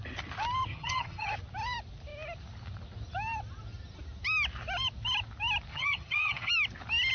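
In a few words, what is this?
monkey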